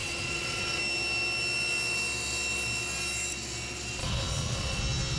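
SawStop cabinet table saw running and ripping a taper along a small walnut leg held in a sled-style tapering jig: a steady blade whine over a motor hum. The sound shifts about three and a half seconds in as the cut changes.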